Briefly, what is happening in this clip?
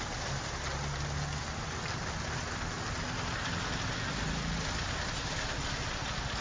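Steady rain falling on a street and its surroundings.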